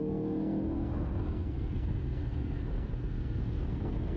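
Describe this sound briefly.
Superbike engine running at speed, its pitch climbing under acceleration and dropping back between gear changes, over a steady rush of wind and road noise.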